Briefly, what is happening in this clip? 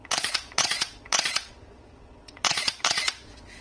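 Contax N1 35mm autofocus SLR being fired: six short bursts of sharp shutter-and-mirror clicks, two to five in quick succession each time.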